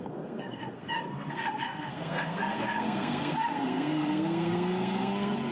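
Two 4x4s launching side by side down a drag strip at full throttle: a Nissan Y62 Patrol with a 5.6-litre V8 and a Toyota LandCruiser 80 Series. The engine note climbs steadily, dips briefly a little past halfway, then climbs again.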